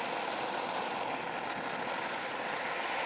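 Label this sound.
gas forge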